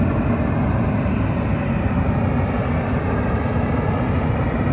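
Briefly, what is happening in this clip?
Propane weed-burner torch burning at full flame.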